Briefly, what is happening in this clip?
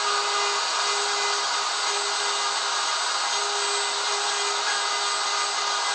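DeWalt DW618 router with a 90-degree bit cutting a textured background into a wooden sign: a steady motor whine over the noise of the bit chewing through wood.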